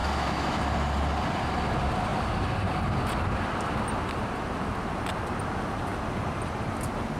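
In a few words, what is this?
traffic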